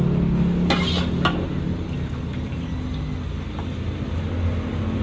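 Stir-fried water spinach sizzling in an aluminium wok as it is scooped out with a metal spoon, with a couple of sharp scrapes of the spoon against the wok about half a second in.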